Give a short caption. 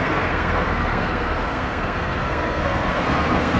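Road traffic noise.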